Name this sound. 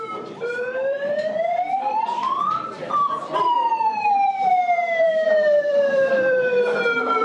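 siren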